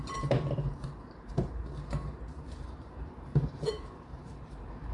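Wedges of raw kabocha squash being set down in a wok, giving a handful of soft, faint knocks and taps against the pan and each other.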